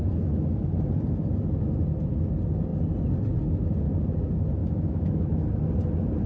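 Airbus A320 jet engines at takeoff thrust heard from inside the passenger cabin during the takeoff roll: a loud, steady, low noise with a faint steady tone above it.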